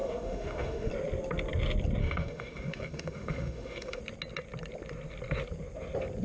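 Low rumble of wind and handling noise on a rifle-mounted camera as it moves, with scattered short clicks and knocks.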